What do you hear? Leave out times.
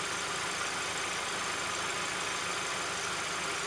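A car engine idling steadily at a low level.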